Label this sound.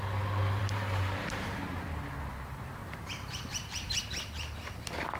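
bird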